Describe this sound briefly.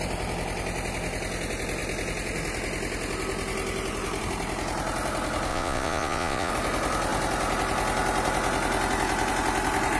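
Farm tractor engine running steadily under load as it pulls a sweet potato lifter through the soil, with a fast, even knocking beat.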